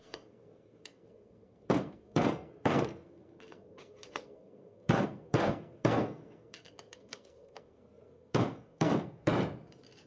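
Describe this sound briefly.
Hammer blows on a big screwdriver used as a drift, driving the old bearing race out of a 1985 Chevy K10 front wheel hub from the back side. The metal-on-metal strikes come in quick bunches of three or four, with pauses between as the screwdriver is moved around the edge of the race.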